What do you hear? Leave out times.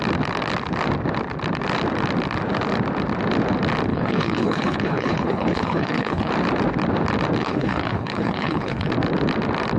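Steady wind rushing over the microphone of a bicycle ridden at speed.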